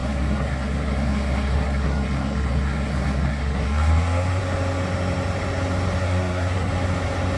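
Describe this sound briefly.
Blaw-Knox PF400-A tracked asphalt paver's John Deere four-cylinder turbo diesel running steadily.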